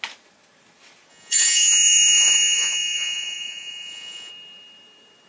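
A single bright bell chime, struck once about one and a half seconds in and ringing on with several tones as it fades away over about four seconds: the read-along's turn-the-page signal.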